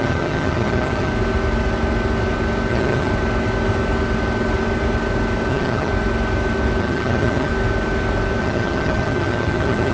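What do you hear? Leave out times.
J34 turbojet being spun over in a start attempt on low fuel pressure and diesel fuel, with the small gasoline engine on the stand running: a steady mechanical drone with a high whine held at one pitch.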